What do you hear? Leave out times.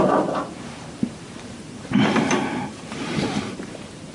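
Tools and suspension parts being handled while mounting a rear air shock absorber: three short bouts of scraping and clunking, the last one the longest.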